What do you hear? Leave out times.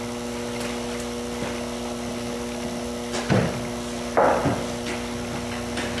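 Steady electrical hum, with a few short knocks and thumps over it.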